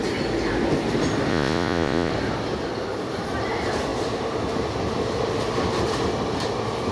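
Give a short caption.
Passenger train coaches running past at speed.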